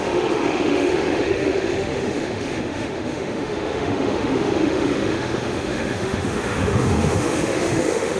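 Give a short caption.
Freight train approaching and passing close by.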